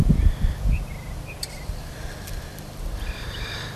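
Wind rumbling on the microphone outdoors, strongest in the first second, with a few faint high chirps.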